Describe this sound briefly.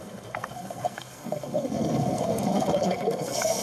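A scuba diver breathing through a regulator underwater.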